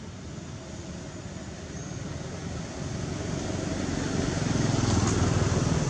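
A motor vehicle passing: a low engine-and-road rumble that grows louder to a peak about four and a half seconds in, then begins to ease off.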